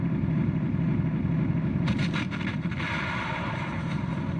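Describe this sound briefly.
Simulated tank engine running steadily, from an RC model tank's sound unit.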